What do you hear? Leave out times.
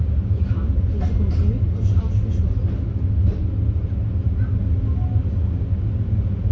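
Steady low rumble of a Volvo B5LH hybrid double-decker bus standing at a stop, heard from inside on the top deck.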